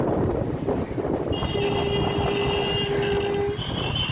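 Riding noise from a Hero motorcycle moving through city traffic, mostly a steady rumble with wind on the microphone. About two seconds in, a vehicle horn sounds one steady note for about two seconds.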